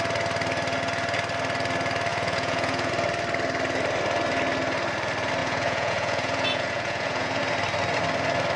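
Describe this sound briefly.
Small 7 HP gasoline engine driving a disk mill through a belt, running steadily.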